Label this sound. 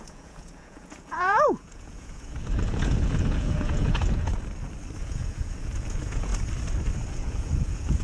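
mountain bike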